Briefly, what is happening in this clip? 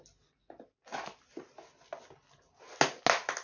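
A taped cardboard parcel being cut open with a small blade and pulled open by hand: irregular scraping, tearing and crinkling of tape and cardboard, coming in bunches with short pauses.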